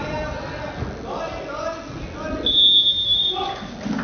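Voices shouting around the cage, then about three-quarters of the way in a loud, steady, high-pitched signal tone lasting about a second marks the end of the round.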